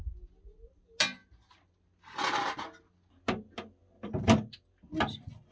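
A metal spoon scraping and knocking against a large square metal tin while scooping out solid ghee. There is a longer scrape a couple of seconds in, then several sharp clinks about a second apart, the loudest about four and a half seconds in.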